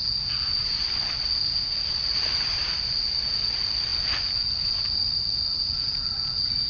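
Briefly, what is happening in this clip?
Insects keeping up a steady, high-pitched drone on one unbroken tone.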